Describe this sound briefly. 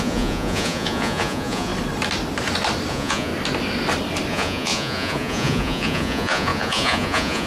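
Irregular small clicks and taps of plastic and metal parts as the front end of an A.P.S. UAR501B airsoft rifle is handled and a muzzle cap is twisted off.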